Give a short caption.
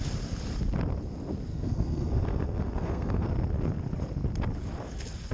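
Wind buffeting the microphone over the rush of water along a Hobie 20 catamaran's hulls under sail, a steady low rumble with a few brief louder surges.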